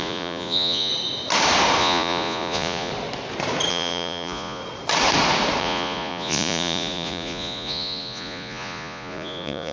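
Badminton rally: four sharp racket hits on the shuttlecock, each echoing through a large hall, with short high squeaks from shoes on the court floor between them.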